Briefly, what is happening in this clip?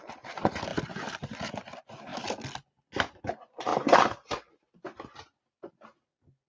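Foil trading-card packs and a blaster box's cellophane wrap crinkling and tearing as they are handled and opened.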